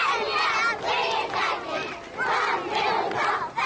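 A crowd of children shouting and calling out at once, many high voices overlapping.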